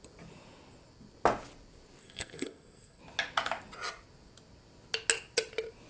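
A spoon clinking and scraping against a bowl in short, irregular clusters, with one sharp knock about one and a half seconds in.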